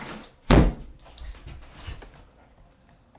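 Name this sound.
thump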